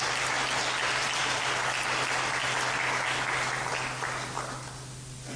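Audience applauding with dense clapping that thins out and dies away about four to five seconds in.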